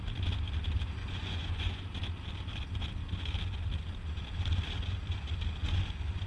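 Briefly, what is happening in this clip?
Touring motorcycle riding at a steady road speed: its engine and the rushing air blend into a constant low rumble with a hiss over it.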